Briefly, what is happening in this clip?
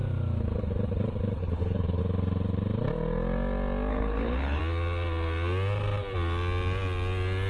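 Kawasaki Versys parallel-twin engine running straight-piped, with the muffler removed and only the bare header pipe left, very loud as the motorcycle is ridden under way.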